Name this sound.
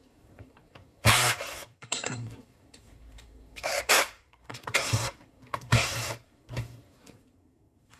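tool handling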